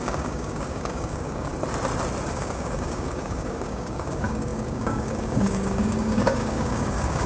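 Chicken thighs sizzling in a hot cast-iron skillet as a steady hiss, with a few light clicks of metal tongs against the pan in the second half.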